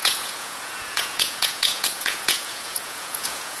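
Sharp clicks: one just after the start, then a quick run of seven at about four a second, ending about two and a half seconds in.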